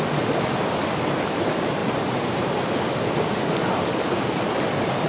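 Shallow rocky forest stream running over stones: a steady, even rush of water.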